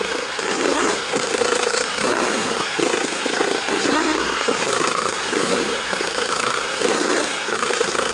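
A domestic cat purring faintly right at the microphone, the purr swelling and easing in an even rhythm with each breath. There is one small click about a second in.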